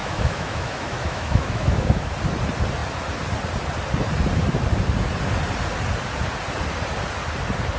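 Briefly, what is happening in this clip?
Ocean surf breaking and washing up a sandy beach, a steady rushing wash.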